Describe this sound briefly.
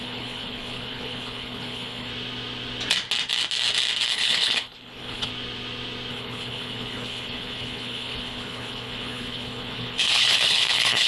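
Two tack welds made with a flux-core wire-feed welder on steel plate: the arc crackles in two short bursts.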